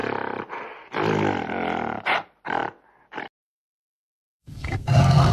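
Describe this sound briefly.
A string of short pitched calls from a mountain gorilla.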